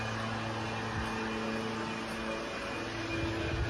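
Steady low mechanical hum, with a few soft low thumps near the end.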